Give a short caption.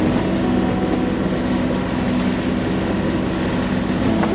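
Tartan 3500 sailboat's inboard diesel engine running steadily while motoring, an even low hum with no change in pitch.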